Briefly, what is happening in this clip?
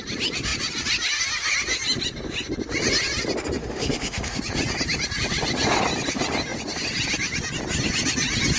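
Continuous, overlapping animal calls with a few brief lulls.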